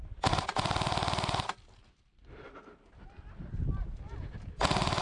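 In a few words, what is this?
airsoft gun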